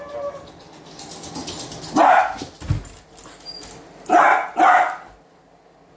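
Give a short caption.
Young dachshund barking in single sharp barks, about eight in all.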